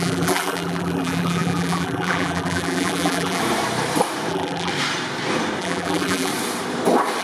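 Street traffic noise: a steady din of motorbikes and other vehicles, with a few sharp knocks, the clearest about three and a half and six and a half seconds in.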